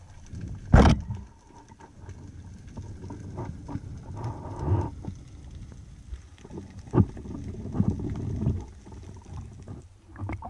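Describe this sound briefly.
Muffled underwater noise from a spearfisher's dive camera.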